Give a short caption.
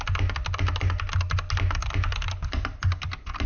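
Typing on Royal Kludge RK100 mechanical keyboards, standard and RGB versions, with Gateron switches and PBT keycaps: a fast, steady run of key clacks with a few brief pauses. This is a typing sound test.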